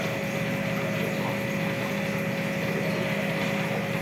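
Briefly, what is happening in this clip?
Aquarium pump humming steadily over the trickle of circulating water.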